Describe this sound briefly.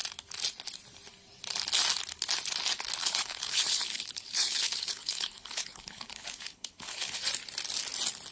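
Thin clear plastic bags crinkling and crackling as squishy foam toys sealed in them are handled and squeezed.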